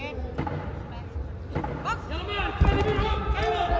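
Voices calling out in short bursts across a large, echoing hall, with one sharp thud about three seconds in.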